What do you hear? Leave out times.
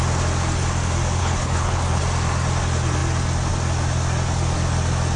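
Cessna 172 SP's four-cylinder Lycoming IO-360 engine and propeller running steadily at taxi power, heard from inside the cabin as an even, low drone with no change in pitch.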